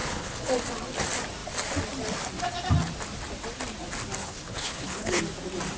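A plastic bag worn over a hand rustling and scraping over a plastic sheet as it spreads and mixes chilli seeds, with a soft thump about two and a half seconds in. Faint short calls sound in the background.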